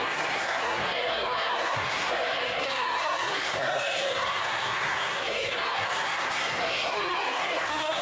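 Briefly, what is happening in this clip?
Basketball dribbled and bouncing on a hardwood gym floor during play, with voices of players and spectators talking and calling out throughout, the whole mix echoing in a large gym.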